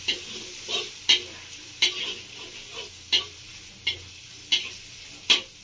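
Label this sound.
frying pan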